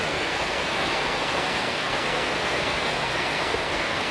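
Water of the River Wear pouring over a stepped weir: a loud, steady rush of falling water.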